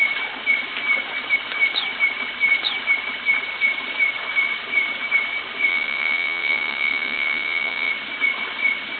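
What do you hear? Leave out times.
Night-time forest ambience.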